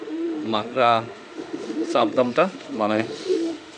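Domestic pigeons cooing: a low, wavering murmur that runs under a man's voice.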